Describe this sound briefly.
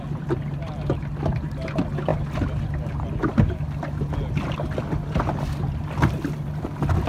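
The engine of a small motorboat running steadily at low speed, with irregular knocks of water slapping against the hull.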